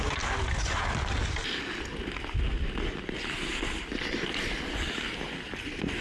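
Ice hockey play: skate blades scraping the ice, with sticks and the puck clacking, including a few sharp knocks near the end.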